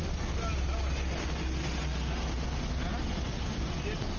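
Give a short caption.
Steady engine and road rumble heard from inside a moving vehicle at highway speed.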